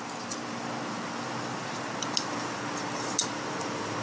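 A few small clicks from a Todd Begg Bodega titanium flipper knife being handled as its blade is unlocked and folded shut, with a sharper click past the halfway point and another near the end, over a faint steady hum.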